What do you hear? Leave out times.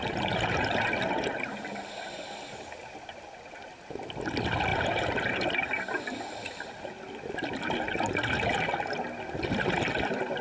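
Scuba diver breathing through a regulator underwater.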